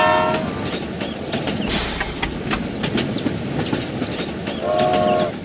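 Train horn blowing a short chord at the start and again near the end, over the steady rattling clatter of a train running on rails.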